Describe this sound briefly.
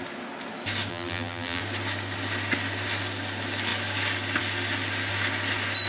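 Zucchini noodles and chopped vegetables sizzling in a frying pan while being stirred and tossed with a spatula, with soft scrapes and an occasional clink against the pan. A steady low hum runs underneath.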